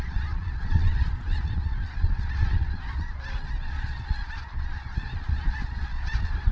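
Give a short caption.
A huge flock of snow geese calling overhead, a dense, unbroken din of high honks.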